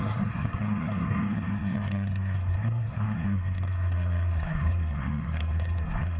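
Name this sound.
motorcycle engine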